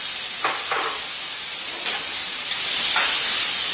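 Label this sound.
frying food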